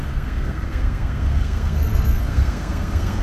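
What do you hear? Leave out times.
Steady city street traffic: a continuous low rumble of passing cars with an even hiss of road noise above it.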